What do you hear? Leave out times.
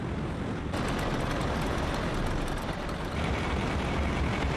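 Matchstick factory machinery running: a loud, steady mechanical din, with a low hum in places.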